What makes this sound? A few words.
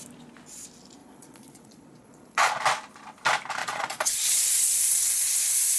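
air blow gun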